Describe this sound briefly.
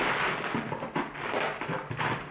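Brown kraft-paper packing cushions rustling and crinkling as hands dig through them in an opened cardboard box.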